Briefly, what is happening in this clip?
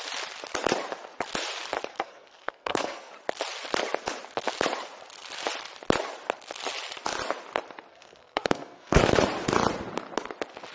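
New Year's Eve firecrackers and fireworks going off in a dense, unbroken barrage.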